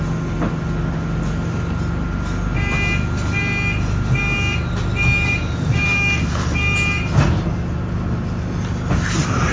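Double-decker bus idling with a steady hum while its door warning sounds six evenly spaced beeps, under a second apart. A single clunk follows, as the doors close.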